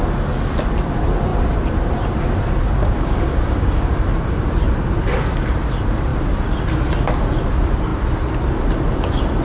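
Outdoor background noise: a steady low rumble with scattered faint, short high ticks and chirps, and one sharper click about seven seconds in.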